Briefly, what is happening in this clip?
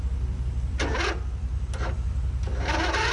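Riding lawn mower's 21 HP engine cranked on brake cleaner sprayed into the intake: a few sharp clicks.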